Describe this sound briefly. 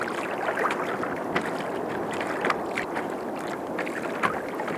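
Choppy seawater lapping and slapping against a fishing kayak's hull: a steady wash of water with frequent small, sharp splashes and a few louder slaps.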